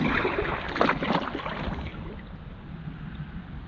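Kayak paddle strokes in river water: two splashing strokes in the first two seconds, then fainter water sounds as the kayak glides.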